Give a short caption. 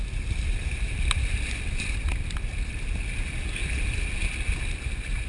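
Wind rumbling on the microphone, steady and low, with a faint hiss above it and a few light ticks scattered through.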